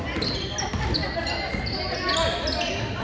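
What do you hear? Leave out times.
A basketball dribbled and bouncing on a hardwood gym floor during play, with brief sneaker squeaks. Voices chatter and echo around the large hall.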